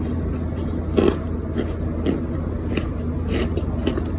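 Cornstarch crumbles being chewed with the mouth closed: irregular soft, squeaky crunches about every half second, the loudest about a second in, over a low steady hum.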